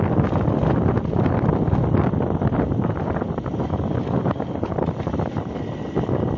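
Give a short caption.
Motorcycle running while being ridden along a road, with wind rushing over the microphone.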